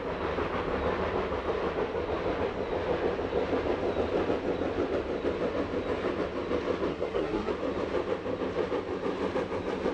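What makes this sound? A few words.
steam locomotive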